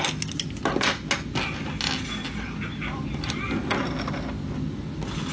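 Small hard plastic toy figures and their accessories clicking and clattering against a wooden tabletop as they are set down: a quick run of sharp clicks in the first second and a half, then a few softer taps.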